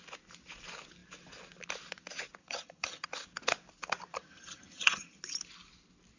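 Small metal clicks and scrapes as the screw-on top cap of a Keihin carburetor is turned off by hand and the throttle slide with its needle is drawn out. There is a sharper click about four and a half seconds in.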